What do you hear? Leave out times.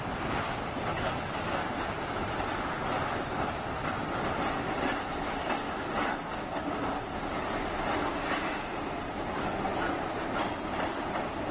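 Two Shay geared steam locomotives and their passenger cars rolling across a trestle bridge, a steady din of wheels and working locomotives.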